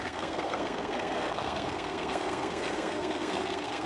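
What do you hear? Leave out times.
Skateboard wheels rolling over rough street asphalt: a steady rolling noise with a few faint clicks.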